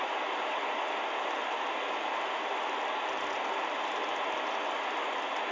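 Sangean ATS-909X2 shortwave receiver's speaker giving a steady hiss of static while tuned in upper sideband around 14.225 MHz on the 20-metre ham band. Any amateur voice is barely audible under the noise, a sign of the set's weak single-sideband reception.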